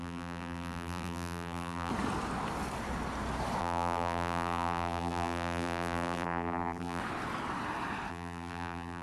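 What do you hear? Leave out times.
Fire trucks driving by on a road: engines running over tyre and traffic noise.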